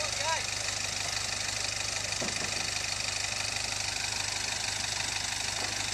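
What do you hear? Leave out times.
Engine of a loaded overland 4x4 running steadily at low speed with a rapid, even beat as the vehicle creeps across loose wooden planks. Brief faint voices come in a few times.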